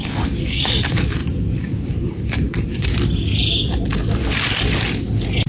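Scattered rustling and crackling of dry leaf litter and soil as a wild mushroom is handled and its stem trimmed with a knife, the crackles thickest about four and a half seconds in.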